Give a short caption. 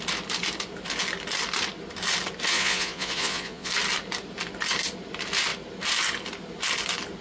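Small resin charms clicking and rattling against each other and the plastic storage box as a hand sorts through them, in irregular clicks and short clatters.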